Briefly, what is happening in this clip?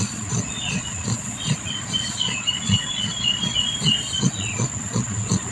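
Mother cat purring steadily as a rapid low pulsing while her newborn kittens nurse, with faint short high chirps now and then and a thin steady high-pitched whine underneath.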